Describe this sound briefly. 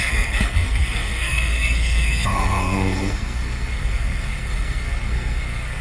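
Steady wind rush and low road and engine rumble in an open-top convertible driving in traffic, with wind noise on the microphone.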